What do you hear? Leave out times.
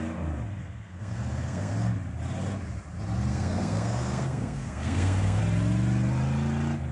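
Chevrolet K1500 pickup's engine revving up and falling back over and over as the truck spins its wheels on snow and slush.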